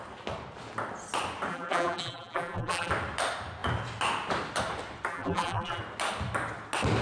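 Table tennis balls clicking off bats and tables in irregular rallies, about three sharp clicks a second. The clicks most likely come from play at neighbouring tables in the hall.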